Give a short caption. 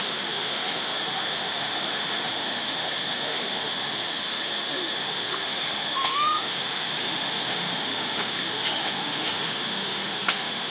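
Steady drone of insects over an even background hiss.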